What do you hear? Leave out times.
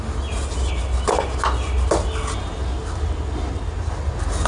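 Hands sowing seeds into a plastic seed tray of potting mix.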